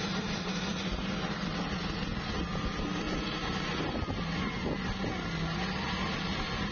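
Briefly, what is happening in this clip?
LiuGong wheel loader's diesel engine running steadily under load as the machine pushes into dirt and lifts its bucket.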